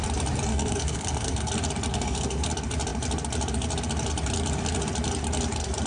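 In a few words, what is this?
race car engine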